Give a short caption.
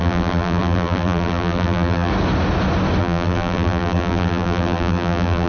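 Two ex-NSW 442 class diesel-electric locomotives, ALCO V12-engined, running loud and steady at close range.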